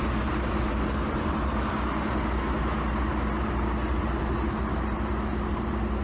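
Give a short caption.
Steady noise of road traffic on an elevated expressway, a continuous hum with no single vehicle standing out.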